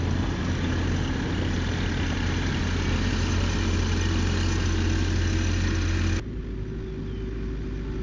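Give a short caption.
Bobcat E42 mini excavator's diesel engine running steadily as the machine travels on its tracks, a strong low hum that grows louder as it comes closer.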